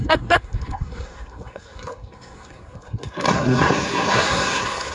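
A few short, sharp sounds at the start, then a big splash about three and a half seconds in as a jumper hits the lake from a height, the water noise fading over a couple of seconds.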